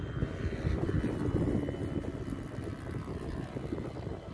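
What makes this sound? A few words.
model airplane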